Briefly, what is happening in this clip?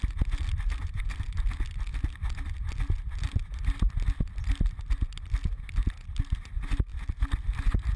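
A dog bounding through deep snow, heard through a camera strapped to its back.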